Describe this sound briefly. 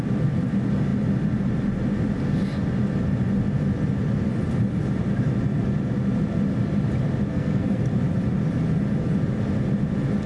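Steady drone inside the cabin of an Airbus A350-900 during pushback, with several steady whines over the low hum.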